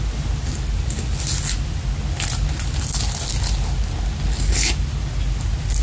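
A metal spoon cutting and scooping through glitter-flake slime in a clear plastic cup, the slime giving faint crackling tears in a few short clusters.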